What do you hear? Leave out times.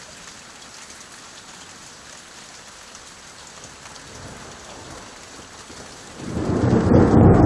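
Thunderstorm.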